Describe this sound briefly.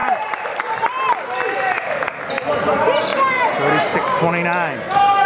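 Basketball bouncing on a hardwood gym floor during live play, with sharp thuds through the whole stretch and voices calling out, echoing in a large gymnasium.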